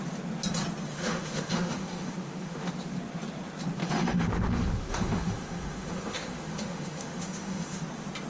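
Fingers picking and peeling a heat-softened sticker off a steel trailing arm: faint scratches and small clicks, with a louder scuffing noise about three and a half seconds in.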